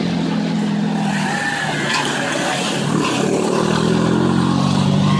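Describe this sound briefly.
A 4x4's engine running under way.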